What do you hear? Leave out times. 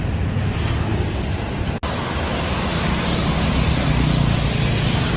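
Steady city road traffic: motorbikes and cars passing on a busy street, a continuous engine and tyre rumble.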